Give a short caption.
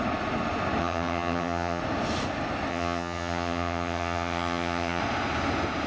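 Euro Cargo Rail Class 247 (Class 66) diesel locomotive working hard as it pulls a tanker train away, its EMD two-stroke V12 running steadily under heavy load.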